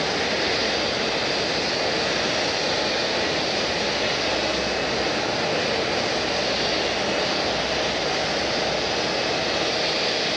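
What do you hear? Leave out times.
Airliner jet engines running as a steady, even rushing noise that neither rises nor falls.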